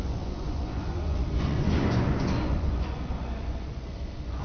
Technical University, Pater noster
paternostyer in the ground floor of the Faculty of Electro/engineering.